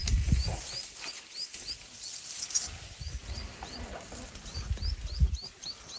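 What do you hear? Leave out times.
African bull elephant feeding close by, its trunk pulling and tearing grass and leafy plants.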